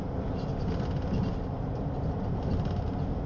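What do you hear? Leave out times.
Mercedes-Benz O 530 G (Citaro G) articulated bus running under way, its diesel engine and ZF gearbox note shifting in pitch as it drives.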